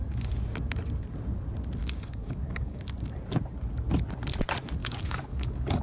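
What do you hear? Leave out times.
Hands squishing, poking and stretching bead-filled slime: irregular wet clicks, pops and crackles under a low handling rumble.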